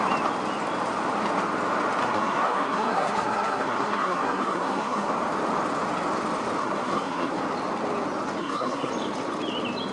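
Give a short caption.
Miniature railway train running along its track, heard from on board: the steady running noise of the wheels on the rails.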